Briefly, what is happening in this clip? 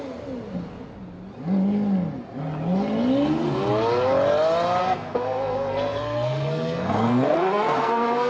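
Lamborghini supercar engines, chiefly an Aventador's V12.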